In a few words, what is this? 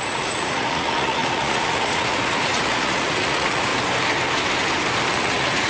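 truck engine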